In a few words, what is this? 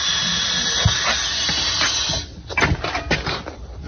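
power tool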